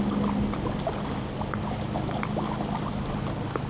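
A small crappie being brought up on a light fishing line and lifted from the water, with a few faint clicks over a steady low hum.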